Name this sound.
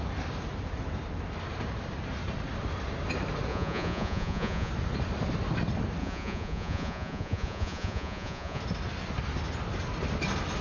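freight train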